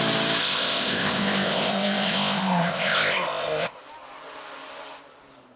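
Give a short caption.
Rally cars driving past at speed, their engines revving up and dropping back through gear changes, with tyre noise.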